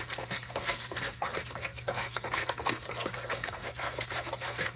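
Metal spoon stirring a thick mix of ground beef and Rotel tomatoes in a plastic mixing bowl: a steady run of quick wet scrapes and clicks.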